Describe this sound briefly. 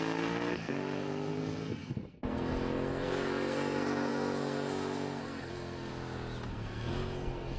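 Turbocharged Yamaha R7's parallel-twin engine running hard on track.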